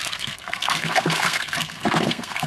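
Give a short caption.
Water splashing and trickling in irregular bursts as live fish thrash in a shallow net and are grabbed out by hand.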